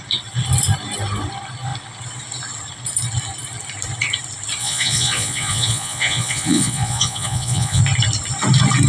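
Raw chicken legs being laid into hot oil in a nonstick frying pan: faint sizzling and crackling of the oil, with small clicks and soft knocks as the pieces are handled and set in the pan.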